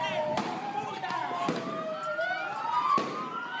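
Sirens wailing slowly up and down, with three sharp bangs spread across the few seconds, which the people there take for shots being fired.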